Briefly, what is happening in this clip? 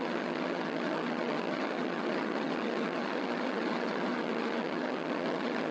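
Steady background hiss of room tone with a faint steady hum, and a few faint ticks.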